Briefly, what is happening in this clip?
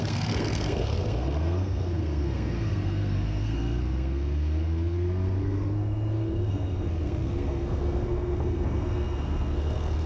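Steady engine noise from the rollover car's cockpit.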